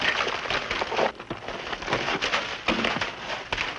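Frozen ice being dug and scraped loose from a wall of packed cartons: a busy run of irregular crunches and crackles as chunks break away.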